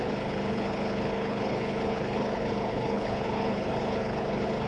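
WEN 56203i 2000-watt inverter generator, its Zongshen 148F single-cylinder engine running steadily in eco mode with no load: a quite quiet, even hum heard from about 15 to 20 feet away.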